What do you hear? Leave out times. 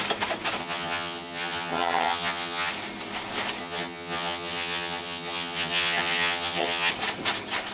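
Paper towel rustling and rubbing against the skin of a raw whole chicken as it is patted dry, with scattered small knocks against the plate.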